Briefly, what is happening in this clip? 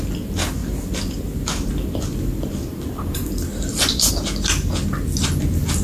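Close-miked eating sounds: a person chewing a mouthful of rajma and rice, with irregular wet clicks and a few crunches, over a steady low hum.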